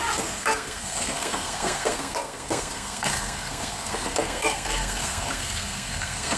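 Chicken and basil frying in sauce in a metal wok with a steady sizzle, while a metal spatula stirs and tosses them, scraping and clicking against the pan at irregular moments.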